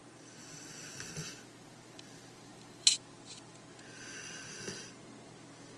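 Greater Swiss Mountain Dog snoring faintly in its sleep: two slow snoring breaths, a few seconds apart. A single sharp click comes between them.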